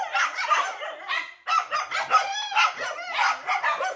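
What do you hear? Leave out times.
A pack of penned dogs barking and yelping together.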